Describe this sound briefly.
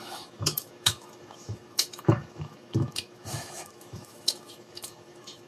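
Close-up eating sounds: a person chewing a mouthful of curry-mixed rice with irregular wet mouth smacks and clicks, a couple of them louder than the rest.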